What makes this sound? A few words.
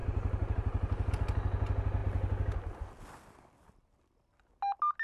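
intercom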